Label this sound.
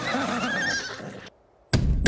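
horse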